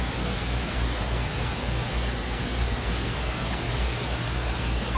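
Steady hiss with a low hum underneath, the background noise of an old tape-recorded soundtrack. Near the end comes a short, steady mid-pitched beep lasting about half a second.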